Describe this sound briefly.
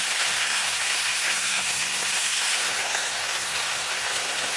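Green beans sizzling as they stir-fry in oil in a hot nonstick wok, a steady high hiss that starts as the beans go into the pan, with a spatula stirring them through.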